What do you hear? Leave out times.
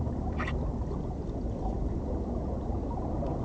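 River current heard underwater: a steady, low rushing rumble.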